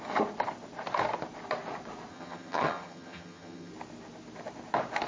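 Gorilla tape being pressed and smoothed onto a hard plastic foosball ball-return track: a series of short crackles and taps as the plastic is handled, the loudest a sharp knock about three seconds in.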